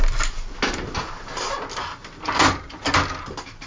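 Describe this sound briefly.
Irregular rustling, clicks and knocks of paper and a painting board being handled on a desk: a watercolor painting is lifted off and a fresh sheet of watercolor paper is laid down.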